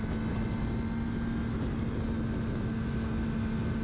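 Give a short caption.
Kawasaki Ninja ZX-6R's inline-four engine running steadily on the move, with heavy wind noise.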